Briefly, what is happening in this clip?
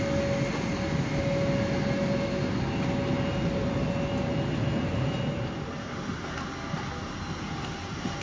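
Steady rushing hum inside a parked Boeing 747-400's cabin, its air conditioning running.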